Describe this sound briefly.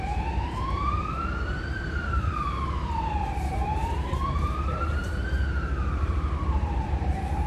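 Emergency-vehicle siren wailing.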